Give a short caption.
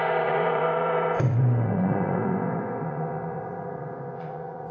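Two strikes on a resonant metal percussion instrument, gong-like.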